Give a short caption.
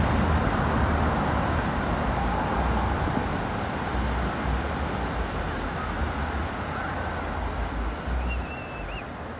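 Wind gusting on a phone microphone over a steady rush of distant surf and highway traffic.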